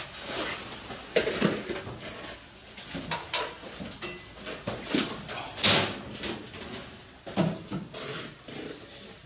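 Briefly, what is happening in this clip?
Irregular knocks, clicks and short scrapes of hands working on the aluminium frame and panels of a van's box body.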